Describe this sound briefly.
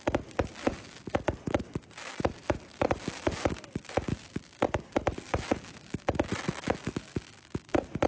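Aerial fireworks bursting overhead in quick succession: a dense run of sharp bangs and crackling.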